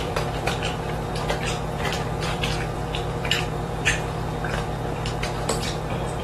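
Eating sounds: soft, irregular wet clicks and smacks as baked chicken is pulled apart with the fingers, put in the mouth and chewed, over a faint steady hum.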